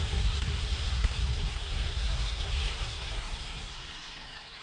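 Drill press running with a steady whine while boring a pilot hole in birch plywood. About three seconds in its motor is switched off and winds down, the whine falling in pitch as it fades.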